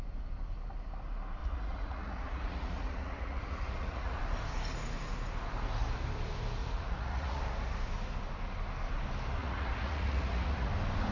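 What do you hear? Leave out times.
Road traffic at a busy intersection.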